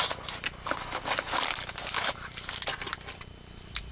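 Rustling and small clicks of a small box and its wrapping being handled and opened, with a pair of glasses and their cloth taken out; the noise is busiest around the middle and dies down near the end.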